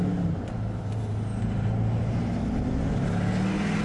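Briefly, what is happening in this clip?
Tuned Chevy Silverado 2500 Duramax diesel accelerating hard, heard from inside the cab with the window cracked.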